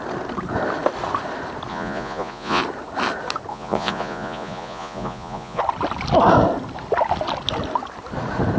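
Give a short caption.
Water sloshing and lapping against concrete tetrapod blocks at the waterline.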